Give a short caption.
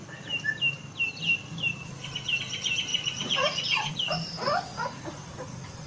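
Puppies whimpering and yipping as they tussle: many short, high squeaks and little rising and falling whines, coming in quick runs at times, over a steady low hum.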